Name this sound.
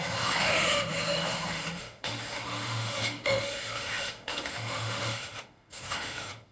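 whetstone sharpening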